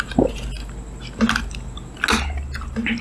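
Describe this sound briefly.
Close-miked slurps and crackles from a small Maaza mango drink carton being sucked dry through its straw while the hands squeeze the pack.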